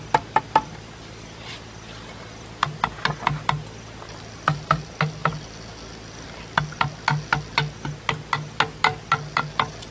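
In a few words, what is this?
chopping bamboo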